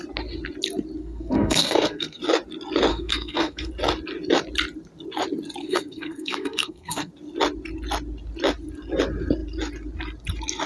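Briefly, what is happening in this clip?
Close-up chewing of a mouthful of rice and fish curry eaten by hand.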